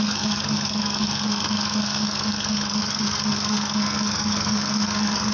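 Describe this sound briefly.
New Holland 480 Special tractor's diesel engine running steadily at a fixed speed while it drives a water pump through its PTO shaft.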